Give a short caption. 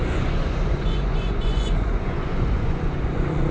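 Dump truck's diesel engine running as it pulls slowly out onto the road, a steady low rumble mixed with passing traffic and motorbikes.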